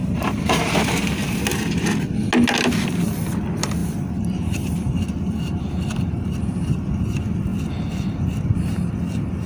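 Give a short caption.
Hand-work noises on an outboard motor's lower unit.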